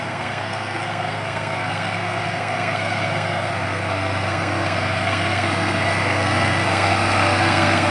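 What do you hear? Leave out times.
John Deere 6620 tractor's six-cylinder diesel engine running steadily under load while pulling a three-furrow plough through the soil.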